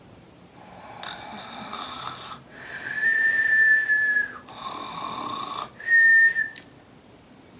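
A person whistling two steady high notes, one long note of nearly two seconds and then a short one, with airy breath sounds before each.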